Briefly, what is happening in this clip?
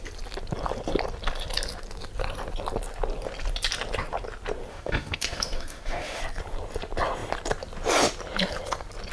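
Close-miked eating: wet chewing, lip smacks and crunching bites at an irregular pace as a person chews mackerel and cow skin with fufu and okra-ogbono soup, eaten by hand.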